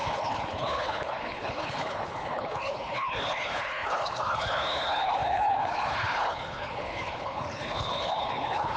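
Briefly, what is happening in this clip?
Volleyball play in a large indoor sports dome: many players and spectators calling out and chattering at once, with volleyballs being struck and bouncing on the courts and short high squeaks scattered throughout.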